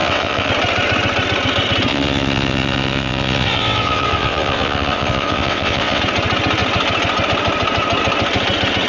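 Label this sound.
motorcycle engine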